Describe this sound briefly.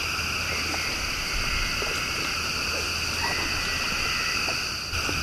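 Night chorus of frogs and insects: a faint, steady trilling in several layers, over a low steady hum.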